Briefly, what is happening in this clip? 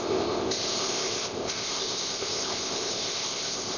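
Air spray gun with a 1.4 mm tip spraying base coat paint: a steady air hiss that cuts off and comes back many times as the trigger is let go and pulled again between passes, over a steady lower hum.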